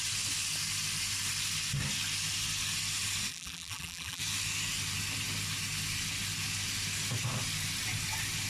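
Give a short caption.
Raw chicken pieces sizzling in hot oil in a cooking pot as they are sautéed, a steady hiss.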